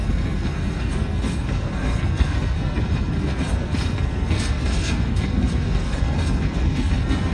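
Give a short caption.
ALCo RSD16 diesel locomotives running as a freight train passes, with the steady low rumble of engines and wheels.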